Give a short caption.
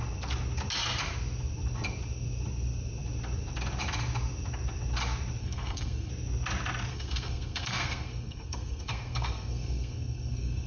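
Irregular clicks and taps of a hand screwdriver working screws and plastic parts being handled on a DVD player's disc drive mechanism.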